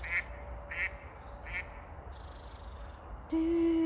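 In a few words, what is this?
duck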